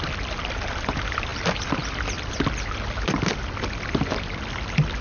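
Courtyard fountain water splashing and trickling steadily, with a few scattered sharp taps and knocks, the loudest about three seconds in.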